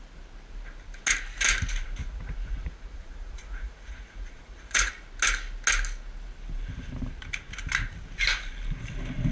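CO2 airsoft pistol firing single shots: two sharp cracks about a second in, then three more about half a second apart around four and a half seconds in. Fainter clicks and a low shuffling follow near the end.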